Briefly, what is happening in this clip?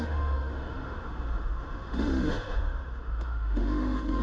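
Enduro dirt bike engine revving up and down repeatedly as it is ridden over a trail.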